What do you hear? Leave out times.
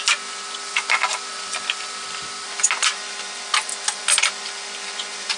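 Metal bar clamps and F-clamps clicking and clanking as they are set and tightened across a glued-up panel of boards.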